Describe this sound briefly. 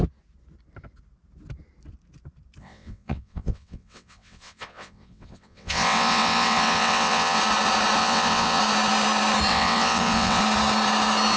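Small clicks and handling noises from crimping a blue butt connector onto bilge pump wires.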